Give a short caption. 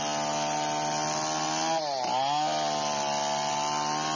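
Two-stroke chainsaw ripping a gmelina log lengthwise, running at high revs under load.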